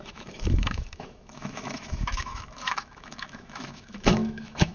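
Crinkling and rustling of paper tape around a small wall-set box as it is handled, with dull bumps and two sharp knocks near the end as its cover is worked.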